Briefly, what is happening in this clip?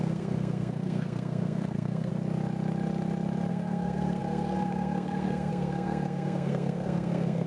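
Off-road vehicle engine running steadily while driving along a trail.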